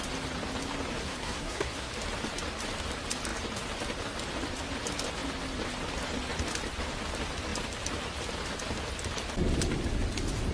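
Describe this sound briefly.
Steady rain falling, an even hiss dotted with small drop ticks.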